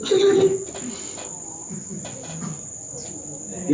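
A steady high-pitched whine holds one even pitch throughout, under a brief spoken word just after the start and a quiet pause with faint voice in the background.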